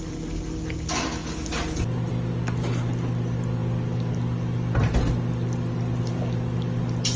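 Sauce simmering and sizzling in a frying pan, then sausages and peppers being stirred with a wooden spatula, with a few short knocks against the pan. A steady low hum runs underneath.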